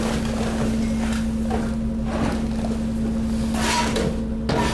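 Garbage tumbling into a compactor hopper: plastic bags, paper and litter rustling and clattering as they land, loudest about four seconds in. A steady machine hum runs underneath.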